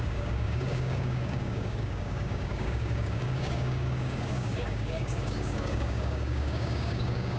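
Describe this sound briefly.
Semi truck's diesel engine and drivetrain heard from inside the cab, a steady low rumble as the loaded truck pulls through a roundabout and picks up speed onto the highway.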